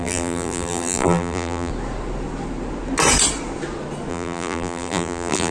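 Aluminium idli-stand plates clanking against the steamer pot and a steel plate as they are lifted out and set down: a handful of separate metal knocks, the loudest pair about three seconds in.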